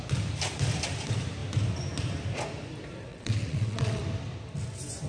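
Basketball dribbled on a hardwood gym floor before a free throw, a bounce about every half second.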